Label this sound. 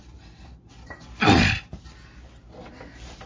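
breathing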